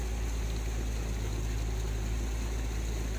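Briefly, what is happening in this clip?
Swollen stream rushing over rocks: a steady rushing noise with a deep rumble.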